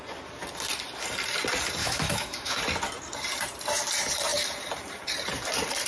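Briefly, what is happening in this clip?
Hands handling a string of battery-operated lights and a foam-board box: irregular clicks, taps and rustling as the light wire is threaded through a small hole.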